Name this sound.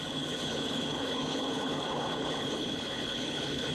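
freight train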